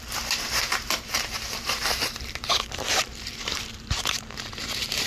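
Plastic bubble wrap crinkling and rustling as it is pulled off a small toy engine by hand, with irregular sharp crackles.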